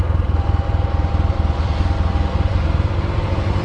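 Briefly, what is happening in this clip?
Motorcycle engine running steadily with a low hum as the bike rides along, heard from on board.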